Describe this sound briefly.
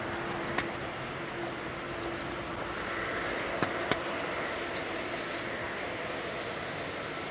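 Boeing 747-200 freighter's four turbofan engines running at low power as it taxis onto the runway and lines up for takeoff.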